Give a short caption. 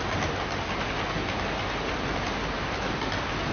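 Model trains running on a layout's track: a steady rushing hiss broken by a few sharp clicks.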